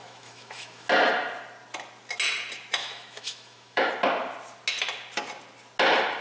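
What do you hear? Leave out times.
Ratchet wrench tightening the pipe-plug fill plug into the aluminium transmission case.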